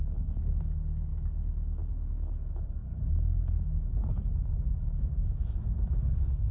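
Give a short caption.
A vehicle engine idling, a steady low rumble.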